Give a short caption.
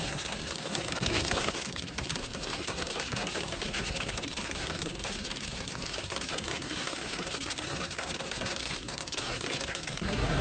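Heavy wind-driven hail falling in a dense, steady patter.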